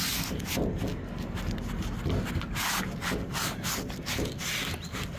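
Leather-gloved hand rubbing and pushing against a cracked windshield as the glass is worked free of its adhesive seal, with an uneven scraping and a couple of dull knocks.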